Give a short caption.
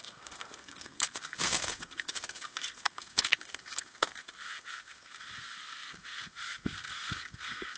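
Lumps of charcoal being laid on the ash of a charcoal fire pit: scattered clinks, scrapes and rustles.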